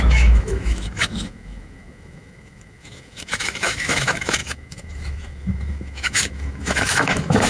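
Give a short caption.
Paper and cardstock being handled: rustling and light tapping as a folded card is opened and a page of the project file is turned, coming and going with quiet gaps between.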